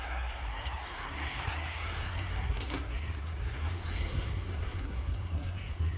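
Car running and rolling slowly, heard from inside the cabin: a steady low rumble with a few light clicks and rattles.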